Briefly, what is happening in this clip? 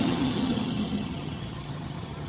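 The Mack LE garbage truck's diesel engine revs up and holds high to drive the McNeilus rear loader's hydraulic packer through a compaction cycle, with knocks and cracks as bulk items are crushed in the hopper.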